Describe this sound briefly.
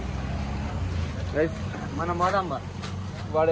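A steady low motor hum runs under people talking nearby.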